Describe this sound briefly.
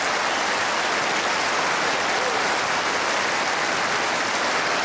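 A very large crowd applauding steadily and evenly at the close of a performance.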